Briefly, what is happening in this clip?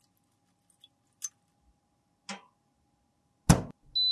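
Close-up handling of lipstick parts.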